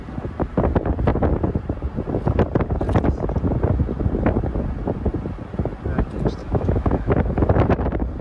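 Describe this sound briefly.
Wind buffeting the microphone.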